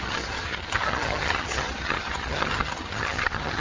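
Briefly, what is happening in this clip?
Mountain bike rolling fast over dry, rocky dirt singletrack: a steady rush of tyre noise on the loose surface with many small clicks and rattles from gravel and the bike.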